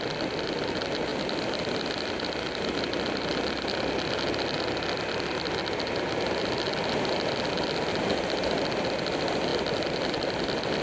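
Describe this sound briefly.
Motorcycle riding at steady highway speed: a constant engine drone mixed with wind rushing past the camera.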